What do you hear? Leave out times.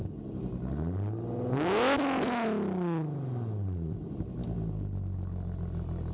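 Stock 2.8-litre AAA VR6 engine, heard at the tailpipe through an OBX header and Borla exhaust, free-revving in repeated blips that rise sharply and fall back to idle.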